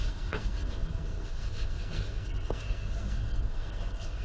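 A tissue rubbing across a phone's glass screen as it is wiped clean, with three light clicks, over a steady low hum.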